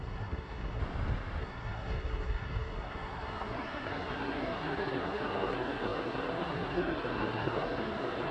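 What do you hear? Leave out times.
Wind buffeting the microphone in low gusts.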